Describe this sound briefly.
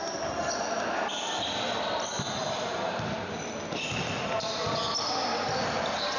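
A basketball bouncing on a gym floor during play, among many voices calling and chattering across a large indoor gym hall.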